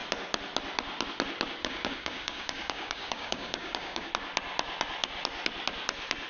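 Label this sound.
slapper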